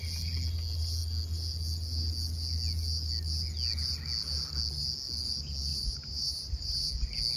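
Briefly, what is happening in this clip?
Insects chirping in a steady, evenly pulsing high trill, faint.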